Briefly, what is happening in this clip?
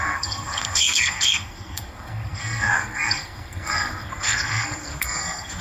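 Birds chirping and calling in short, repeated notes and brief wavering phrases.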